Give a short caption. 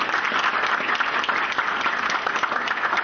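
Audience applauding.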